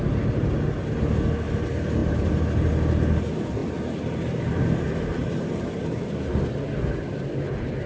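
Toyota Land Cruiser 80 series (FZJ80) with its 4.5-litre straight-six running while driving on a paved road, heard from inside the cab: a steady low engine hum with road noise.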